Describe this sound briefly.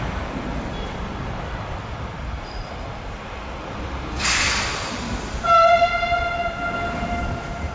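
Trenitalia Jazz regional electric train running through the station with a low rumble.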